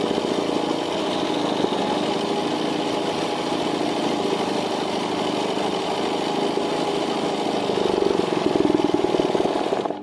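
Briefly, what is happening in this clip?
Sewing machine stitching freehand embroidery at a steady fast pace, running in long stretches.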